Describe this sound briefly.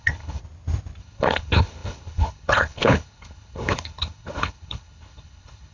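A person gulping water from a plastic bottle.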